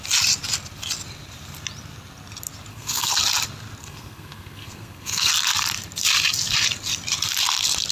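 Footsteps crunching through dry fallen leaves and twigs: a few scattered crunches at first, then a busier run of crunches from about five seconds in, the loudest near the end.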